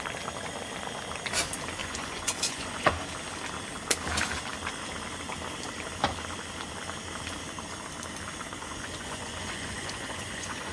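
Pot of pork back-rib kimchi stew bubbling and hissing steadily as it heats, with a few short sharp clicks now and then.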